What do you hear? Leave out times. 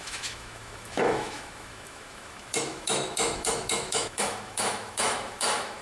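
Ball-peen hammer striking the thin metal wing of a scale model plane laid on a wooden block.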